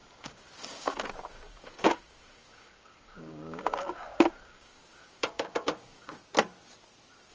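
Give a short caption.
Scattered clicks, taps and knocks of hands handling parts of an old riding lawn mower.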